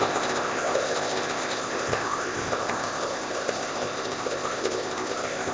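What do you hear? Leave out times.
Sewing machine running fast and steadily, stitching free-motion embroidery: a continuous rapid rattle of the needle and mechanism while the hooped fabric is moved by hand.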